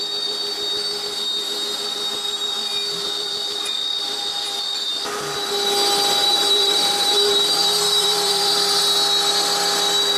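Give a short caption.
CNC router spindle running with a steady high whine, cutting into an MDF jig board.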